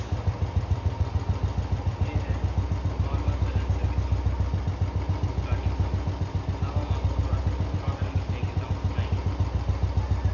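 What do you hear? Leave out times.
Royal Enfield Classic 350 single-cylinder engine running through an aftermarket upswept (angular) silencer, heard at the exhaust outlet.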